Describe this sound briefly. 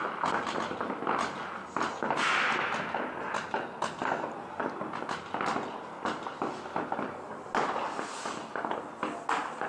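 Fireworks and firecrackers going off all around: a continuous, irregular barrage of bangs and crackling.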